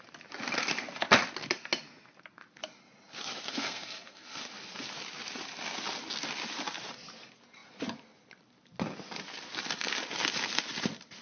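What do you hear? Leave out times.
Packaging being handled and crinkled while 3D printer parts are unwrapped, in irregular rustling bursts with sharp clicks now and then.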